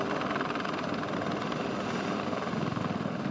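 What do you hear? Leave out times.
Bell AH-1Z Viper attack helicopters running, a steady mix of rotor beat and twin-turboshaft engine noise.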